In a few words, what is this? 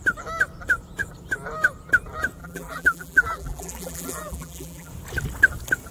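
goose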